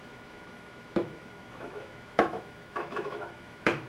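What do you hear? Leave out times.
Small bottles and objects being handled and set down on a desk.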